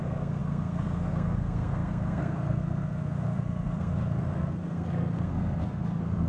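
Dump truck diesel engines running at low speed as the trucks manoeuvre past, a steady, loud, low drone with no clear revving or shifting.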